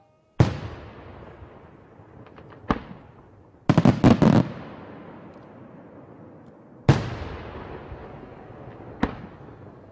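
Aerial firework shells bursting overhead. A loud bang comes just under a second in and a smaller one about two seconds later. A quick cluster of five or six bangs comes around four seconds, then another loud bang about seven seconds in and a smaller one near the end, each followed by a long fading echo.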